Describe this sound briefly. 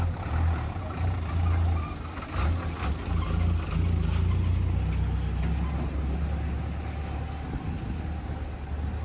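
A heavy road vehicle such as a truck or bus running close by, its engine a loud low rumble that swells and eases.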